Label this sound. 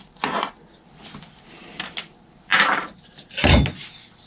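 workbench handling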